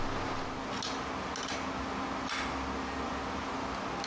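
A steel lifting chain clinking against an engine lift plate as it is hooked up: a handful of light, sharp metallic clicks spaced irregularly over a steady low hum.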